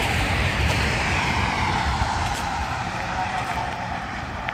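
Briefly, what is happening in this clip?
A passing vehicle's rumble, sliding slowly down in pitch and fading a little as it goes by.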